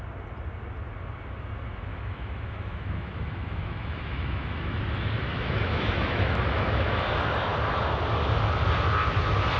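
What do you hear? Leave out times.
Airbus A350-900's Rolls-Royce Trent XWB jet engines at take-off thrust, growing louder as the airliner approaches.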